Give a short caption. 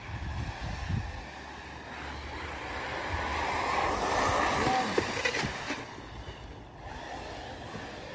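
Arrma Typhon 6S electric RC buggies racing on a dirt track.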